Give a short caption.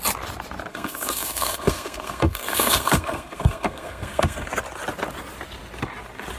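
Plastic wrapping on a trading-card box crinkling and tearing as it is unwrapped, in irregular bursts with sharp clicks and handling knocks.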